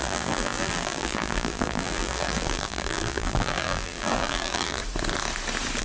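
Fingernails scratching, rubbing and tapping on a quilted leather-look backpack, with light clicks as the fingers work its metal front zipper, in an irregular close-up patter of small clicks and rubs.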